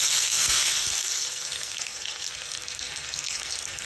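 Julienned ginger dropped into hot refined oil in a kadhai, sizzling loudly at first and settling after about a second into a steadier, quieter sizzle with scattered pops.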